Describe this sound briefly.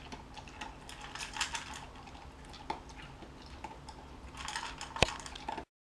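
Labrador/Boxer mix dog with its muzzle in a stainless steel bowl.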